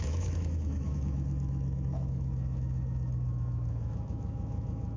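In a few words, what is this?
truck engine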